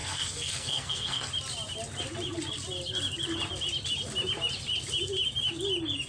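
Small bird chirping rapidly and steadily, about five high chirps a second, with faint lower calls underneath.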